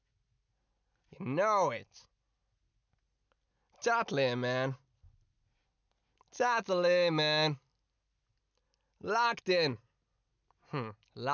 Speech > Solo speech
Surfer dude - kit - Aggrements (Kit)
Subject : Recording my friend going by OMAT in his van, for a Surfer like voice pack. Date YMD : 2025 August 06 Location : At “Vue de tout Albi” in a van, Albi 81000 Tarn Occitanie France. Shure SM57 with a A2WS windshield. Weather : Sunny and hot, a little windy. Processing : Trimmed, some gain adjustment, tried not to mess too much with it recording to recording. Done in Audacity. Some fade in/out if a one-shot. Notes : Tips : Script : Oh yeah. Yes Yea For sure, bro. You know it. Totally, man. Locked in. Heck yeah, let’s ride.
2025, 20s, A2WS, Adult, aggreement, August, Cardioid, Dude, English-language, France, FR-AV2, In-vehicle, kit, Male, mid-20s, Mono, ok, pack, RAW, Single-mic-mono, SM57, Surfer, Tascam, VA, Voice-acting, yes